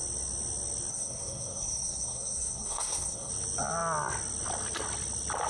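Steady high-pitched buzzing of insects over a low outdoor rumble, with a brief human grunt or exclamation about three and a half seconds in and a few sharp clicks around it.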